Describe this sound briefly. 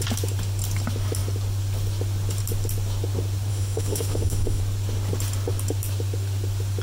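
Parker Jotter ballpoint pen writing on a small lined notebook: faint, irregular ticks and scratches of the pen tip on the paper over a steady low hum.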